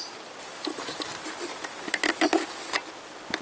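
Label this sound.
footsteps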